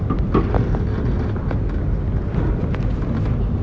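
Steady low room noise of an auditorium PA, with a few faint clicks and indistinct distant sounds.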